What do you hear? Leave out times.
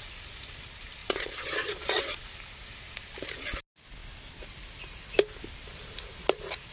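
Minced garlic and chilli sizzling in hot oil in a steel wok, with a metal spatula scraping and clicking against the pan as it stirs.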